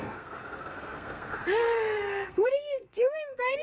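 A steady hiss for about the first two seconds, then a toddler's high-pitched wordless vocalizing, several rising-and-falling cries in a row.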